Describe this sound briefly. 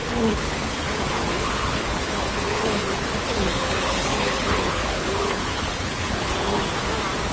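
Buckfast honey bees buzzing as they fly around the hive entrance. Their buzzing tones waver up and down in pitch and keep overlapping.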